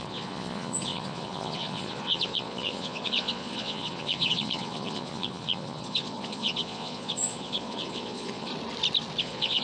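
Common redpoll calling: short, dry chips in loose runs, closing in a fast chattering series about nine seconds in.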